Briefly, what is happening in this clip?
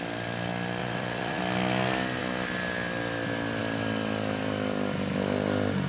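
Small 70cc Dirt Runner pit bike engine approaching and growing steadily louder.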